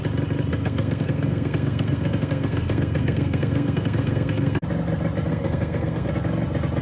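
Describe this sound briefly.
Yamaha RX100's two-stroke single-cylinder engine running, fitted with a stand-in coil from an old-model Splendor; the owner says it runs but is down on power.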